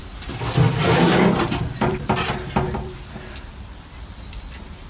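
Steel feeler gauge blades being handled and fanned out, giving a series of small light metal clicks while a blade is picked out to check a valve's rocker clearance. A brief low voice sound about a second in.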